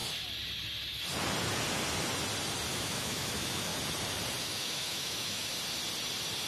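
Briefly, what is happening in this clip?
Loud, steady hiss of compressed air venting from a single-cylinder car-wash lift as it lowers, thinning briefly a few times.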